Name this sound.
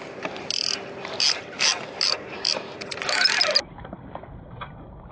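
fishing reel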